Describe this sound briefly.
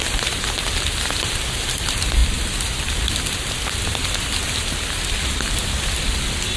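Steady light rain hissing, with scattered single drops tapping sharply on an umbrella overhead.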